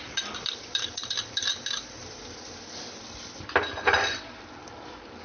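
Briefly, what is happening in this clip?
Spoon clinking and scraping while yogurt is spooned into a pot of simmering curry.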